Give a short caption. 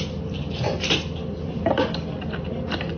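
Scattered, irregular light clicks and taps from particleboard panels and hardware being handled and fitted during assembly of a child's chair, over a faint steady hum.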